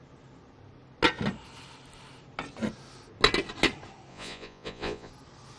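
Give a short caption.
Dishes and serving utensils clinking and knocking against each other in about a dozen sharp, irregularly spaced strikes.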